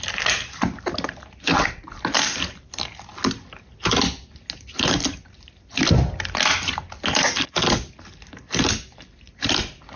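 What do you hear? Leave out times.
Slime being pressed and squeezed by hand, giving sharp crackling pops and clicks as air pockets burst.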